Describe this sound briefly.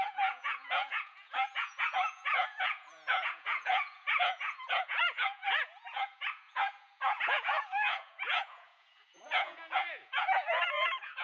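Hunting dogs yelping and baying in rapid, overlapping calls, the cry of dogs on a wild boar's trail.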